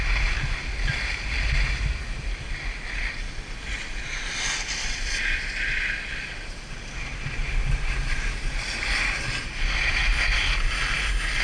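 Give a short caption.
Skis hissing and scraping over packed snow, swelling and fading with each turn, over a low wind rumble on the microphone.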